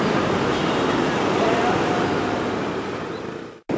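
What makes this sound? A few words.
traffic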